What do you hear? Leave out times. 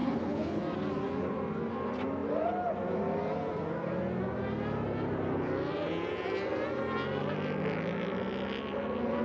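Several 600-class racing sportbike engines at high revs, their pitch rising and falling through gear changes and as the bikes pass.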